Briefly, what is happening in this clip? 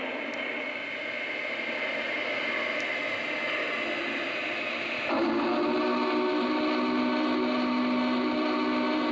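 Lionel O-gauge Union Pacific Big Boy 4004 locomotive's onboard sound system playing a long steam blowdown hiss as its smoke unit puffs from the cylinders.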